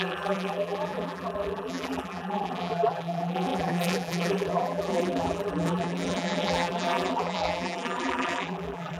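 Nissan S13 Silvia drift car's engine at high revs, the pitch dropping and climbing again twice as the throttle is worked through the slide, with the tyres squealing.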